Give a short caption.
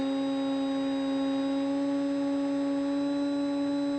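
Electric motor and propeller of a HobbyKing Bix3 RC plane, heard from a camera mounted under its nose.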